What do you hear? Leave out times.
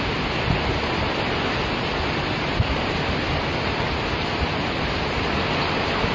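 Heavy rain falling, a steady even hiss with a few louder drops ticking now and then.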